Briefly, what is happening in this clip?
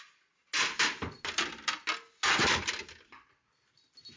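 Miniature poodle puppy barking.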